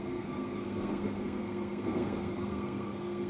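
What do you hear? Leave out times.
Interior running noise of a 103 series electric train: a steady rumble from the wheels and running gear with several level, unchanging tones, as at a constant speed.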